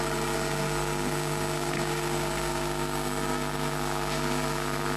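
Steady electrical mains hum, low and buzzy, with one faint click about one and a half seconds in.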